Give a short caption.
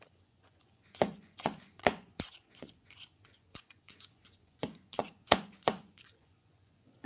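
Metal cutlery, a kitchen knife and spoons, tapping and knocking against an egg and the hard surface under its paper towel: many sharp clinks in irregular runs, the egg's shell cracking open.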